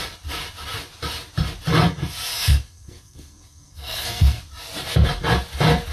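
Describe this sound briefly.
A long aluminium level dragged back and forth as a screed over a dry-pack sand-and-cement shower bed, rasping and scraping in quick repeated strokes as it strikes off the excess mortar.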